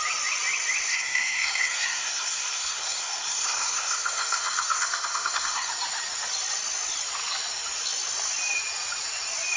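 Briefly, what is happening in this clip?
Natural ambience: a steady high insect buzz with a faint regular pulse, with birds calling over it in several rapid trills and a few short whistles.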